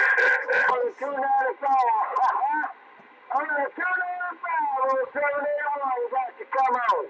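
Another CB station answering over the base radio's speaker: a thin, narrow-band voice that the ear can barely make out, opening with a burst of static as the incoming signal keys up.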